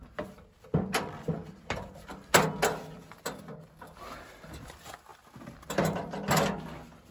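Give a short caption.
Steel RV entry step being shifted and pushed into place against the doorway's floor rail: a series of separate knocks and clicks.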